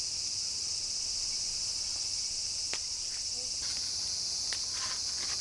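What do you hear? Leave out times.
Steady high-pitched buzz of a summer insect chorus, with a few faint light clicks scattered through it.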